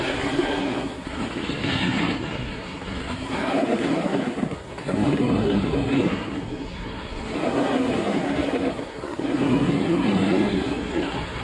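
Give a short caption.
Wind rushing over a GoPro's microphone while snowboarding, mixed with the scrape of snowboard edges over cut-up piste snow.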